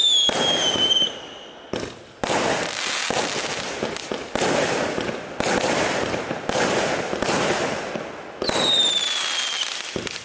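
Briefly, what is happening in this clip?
A 0.6-inch, 100-shot fireworks cake firing a rapid, continuous string of shots and bursts.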